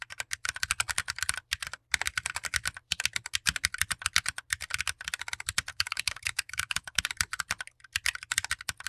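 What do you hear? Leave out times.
Fast, steady typing on a handwired 36-key mechanical keyboard with stock, unlubed Akko Sponge tactile switches in a solid 3D-printed case.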